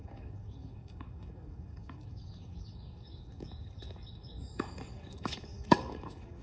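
Tennis ball being struck and bouncing on a hard court: a few sharp pops about half a second apart, the loudest about five and a half seconds in. Faint bird chirps come just before them.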